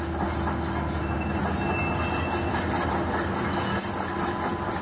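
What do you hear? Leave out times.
Hitachi Zaxis 200 crawler excavator working, its diesel engine running steadily under load, with metallic squealing and clanking.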